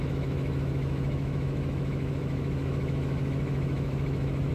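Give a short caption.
Helicopter in flight, heard from inside the cabin: engine and rotors running at a steady drone, with a strong low hum and several steady tones above it that do not change.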